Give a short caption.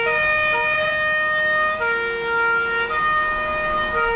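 Vintage East German fire engines passing in procession.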